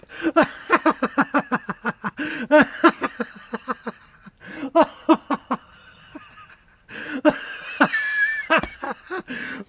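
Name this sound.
laughter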